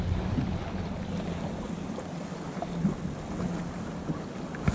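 Wind buffeting the microphone over water lapping against a boat, with a few faint clicks, and a louder burst of rumble and clicks near the end.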